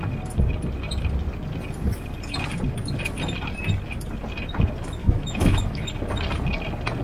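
Open WWII-style jeep driving slowly over a rough dirt forest track: a low engine rumble with frequent knocks and rattles from the body and loose gear jolting over bumps.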